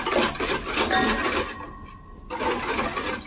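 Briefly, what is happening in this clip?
Wire whisk beating a liquid egg-yolk and sugar mixture in a stainless steel mixing bowl, a fast scraping rattle of wires against metal.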